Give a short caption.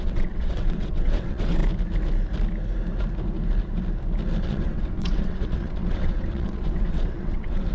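Wind rumbling on the microphone while riding a bicycle.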